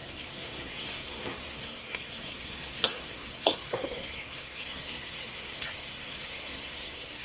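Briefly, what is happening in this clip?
Pork cubes and chicken drumsticks sizzling steadily in a steel wok, being browned now the braising water has cooked off.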